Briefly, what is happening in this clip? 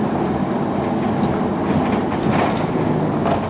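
Inside the cabin of a 2006 Isuzu Erga (PJ-LV234L1) non-step city bus under way: the diesel engine running steadily with road noise.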